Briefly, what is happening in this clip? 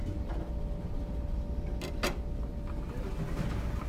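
Steady low rumble of the ferry's machinery with a faint steady hum on top, broken by a few sharp clinks of serving tongs and a ladle against metal buffet trays and dishes.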